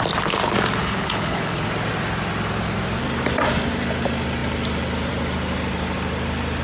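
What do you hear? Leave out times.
A car tyre crushing a row of plums on concrete.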